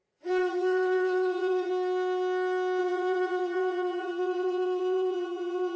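Shofar (ram's horn) blowing one long blast at a single held pitch, starting about half a second in.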